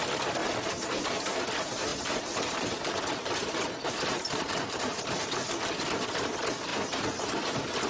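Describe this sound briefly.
Front-loading washing machine on a violent unbalanced spin, banging and rattling loudly as it shakes itself apart.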